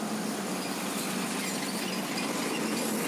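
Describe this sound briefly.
Heavy diesel trucks passing close by on a highway: a steady, loud rush of engine and tyre noise that swells several times as trucks go past.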